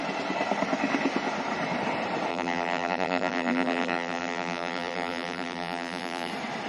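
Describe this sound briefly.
Freight train rolling past, its wheels clacking over rail joints.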